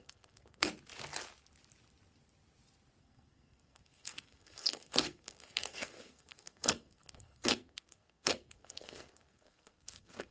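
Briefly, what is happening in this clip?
Hands stretching, folding and squeezing a large mass of slime, giving irregular sticky pops and crackles as it pulls apart and air pockets burst. The pops come in clusters.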